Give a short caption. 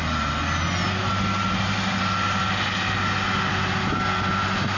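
Backup alarm on heavy equipment beeping steadily over a running engine.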